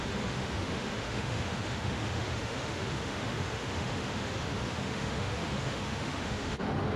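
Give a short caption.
Steady rush of a small waterfall on a rocky mountain stream.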